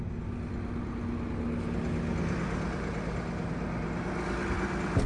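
Freightliner truck's diesel engine idling steadily, getting louder about two and a half seconds in, with a single sharp knock near the end.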